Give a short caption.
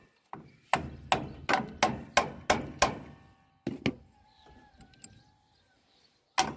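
Hand tools working on the metal of a John Deere 346 baler's knotter chain drive.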